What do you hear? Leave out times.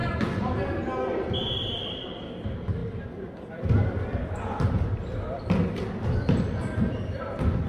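Basketball game in a gymnasium: a ball bouncing on the hardwood floor with many short knocks, with voices echoing in the large hall.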